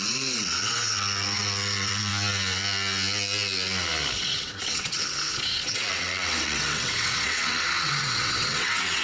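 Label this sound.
rotary tool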